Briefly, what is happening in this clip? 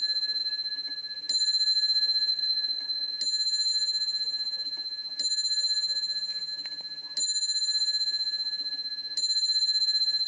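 Franz Hermle & Sons Holland moon-phase clock striking its bell.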